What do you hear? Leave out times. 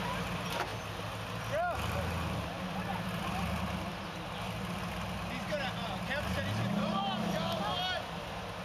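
Rock-crawler buggy's engine running and revving in repeated bursts under load as it climbs over granite boulders.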